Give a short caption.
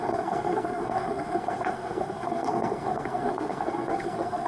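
Underwater ambient sound recorded by a camera resting on the sea floor: a steady hiss with irregular sharp clicks and crackles scattered throughout.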